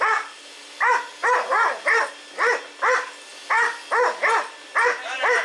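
A hunting dog barking rapidly and excitedly at a running vacuum cleaner, about two sharp, high barks a second, some coming in quick pairs, over the vacuum's steady hum.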